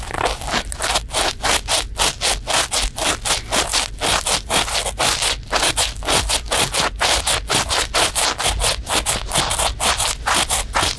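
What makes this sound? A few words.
cotton swab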